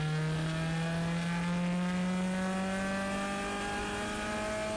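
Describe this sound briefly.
Porsche 944 race car's four-cylinder engine at full throttle.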